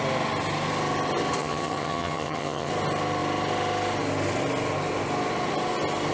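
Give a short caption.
Coconut husk peeling machine running with a steady motor hum.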